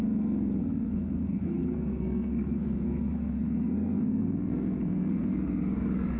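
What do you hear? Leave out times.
Off-road vehicle engine running under load on a trail, its pitch wavering slightly up and down as the throttle changes.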